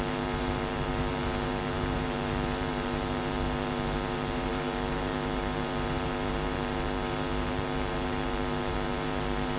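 Steady electrical mains hum, a stack of even tones that does not change, in the microphone and audio system.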